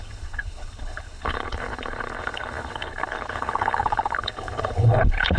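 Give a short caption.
Underwater recording: a muffled low rumble of moving water against the camera housing.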